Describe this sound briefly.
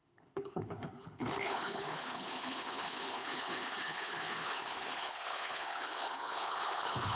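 Cordless drill boring pocket holes through a Kreg pocket-hole jig into a 5/8-inch wooden board: two long drilling runs.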